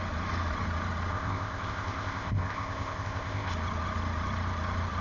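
Motorcycle engine running slowly at low revs, a steady low hum, with one short thump about two and a half seconds in.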